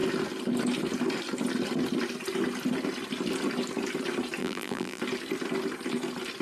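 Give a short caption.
Hot fat in an electric deep fat fryer bubbling hard and foaming up to the rim, with a steady bubbling hiss and scattered crackles.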